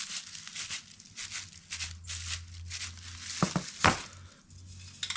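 Crumpled plastic bag crinkling and rustling in quick dabs as a hand presses dish soap onto a wet-painted rifle magazine, followed by two louder knocks about four seconds in.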